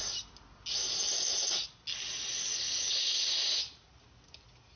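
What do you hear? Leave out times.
Aerosol cleaner sprayed onto a brake banjo bolt in four short bursts.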